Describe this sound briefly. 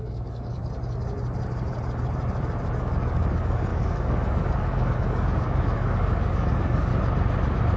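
1960s Sears-Kenmore box fan with a 'fireball' motor running: a steady low motor hum under the rush of air from the blades.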